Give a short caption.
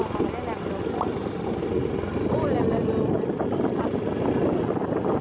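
Wind buffeting the microphone over the steady running of a small motorbike while riding along a hilly road.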